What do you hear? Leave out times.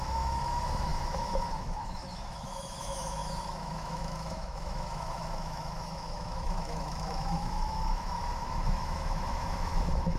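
Go-kart motor running at speed.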